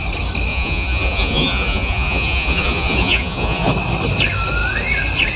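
Night bush ambience: a steady high insect trill, with scattered short chirps and a brief swooping whistled call about four and a half seconds in.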